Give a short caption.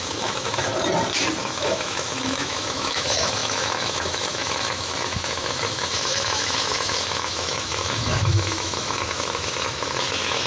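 Steady sizzling hiss from cabbage leaves being laid and pressed onto a hot sizzler plate, with a few sharp clicks and taps scattered through it.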